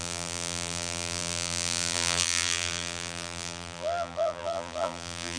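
Steady rushing noise of river rapids, swelling briefly about two and a half seconds in. About four seconds in, a person's voice gives a quick run of about five short cries.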